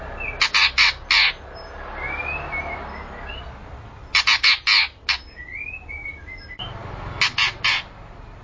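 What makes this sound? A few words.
shama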